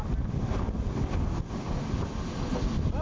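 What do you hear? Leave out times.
Wind roaring over the camera microphone as riders go through the hills of a B&M hyper roller coaster.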